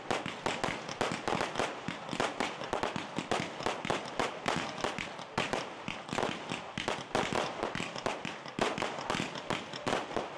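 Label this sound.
fireworks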